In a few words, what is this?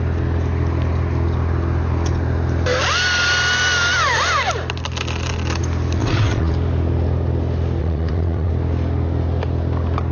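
chainsaw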